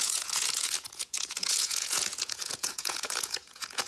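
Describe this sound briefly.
A trading card pack's foil wrapper being torn open by hand and crinkled.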